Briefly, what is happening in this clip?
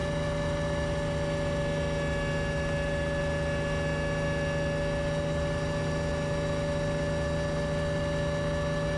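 Cabin noise of a Hummingbird helicopter in level flight: the engine and main rotor run steadily, as a heavy low drone with several steady high-pitched whining tones over it, heard from inside the cabin.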